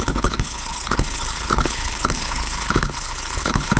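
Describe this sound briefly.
Small brass single-cylinder H73 model gasoline engine running.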